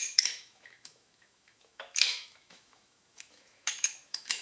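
Sparse sharp clicks and light metallic clinks from hand work with tools and parts on a motorcycle engine, with a short rustle about two seconds in.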